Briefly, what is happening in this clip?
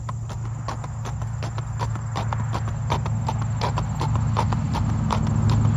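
Horse's hooves clip-clopping on a paved path in an even rhythm, growing louder as the horse comes close. A steady low hum runs underneath.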